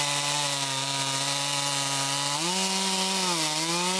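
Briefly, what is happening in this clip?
Stihl two-stroke chainsaw revving high.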